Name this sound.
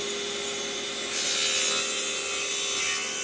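power saw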